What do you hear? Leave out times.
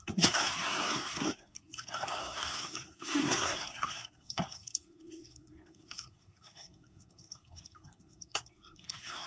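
Water splashing as floodwater is bailed with plastic buckets.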